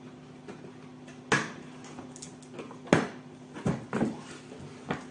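Cardboard box being opened by hand: its flaps pulled, scraped and knocked in several short, sharp bursts, the loudest a little over two and a half seconds in. A steady low hum runs underneath.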